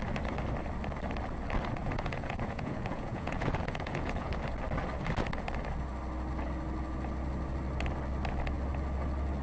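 Car on the road: steady engine and road noise with scattered clicks and knocks, and a deeper steady drone coming in about five and a half seconds in.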